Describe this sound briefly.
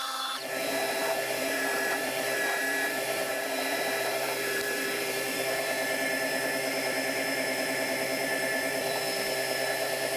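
Metal lathe running steadily with its chuck spinning, a constant whine of several tones from its gearing.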